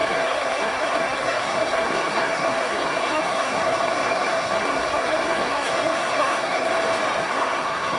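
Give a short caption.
Mitsubishi radial drilling machine switched on: its motor and spindle gearing start abruptly and run with a steady whine.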